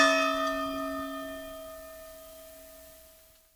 PliersPlasticHandleBottom1-SM58-8inAway
Struck from the bottom again whilst hanging vertically from 1 wire, the 11 1/2" bowl were struck on the bottom with the plastic insulated handle of the needlenose pliers. Again, the Shure SM58 mic was held approximately 8" away from the interior of the bowl.
PlasticHandle, SM58